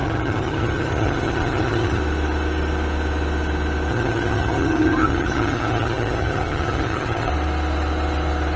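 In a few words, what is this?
paver engine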